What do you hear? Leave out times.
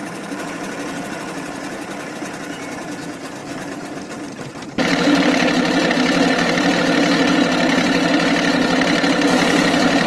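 Chrysler three-cylinder two-stroke outboard motor running steadily with its lower unit in a barrel of water, on its first run after years of sitting.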